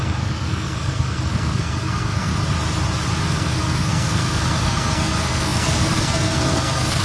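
Diesel locomotives of an approaching CSX freight train working hard under load as they pull upgrade, a steady deep engine rumble that grows gradually louder as they near.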